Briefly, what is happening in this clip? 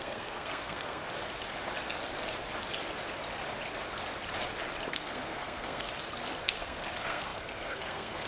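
Steady pattering water ambience with scattered small drips and ticks.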